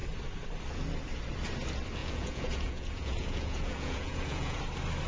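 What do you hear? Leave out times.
Inside a moving truck's cab: the engine's steady low drone under road noise, with the cab rattling and clicking.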